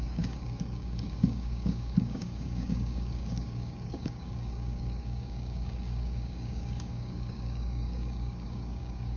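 Steady low hum of a hot-air rework station left running, with a few light knocks and rustles from handling in the first three seconds.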